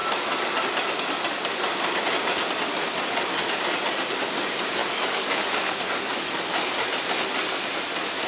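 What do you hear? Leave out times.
New York City Subway R62A train running through an elevated station.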